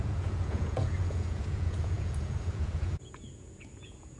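Steady low rumble of a small boat's motor under way, with one sharp knock about a second in. It cuts off abruptly about three seconds in, leaving quiet with faint bird chirps.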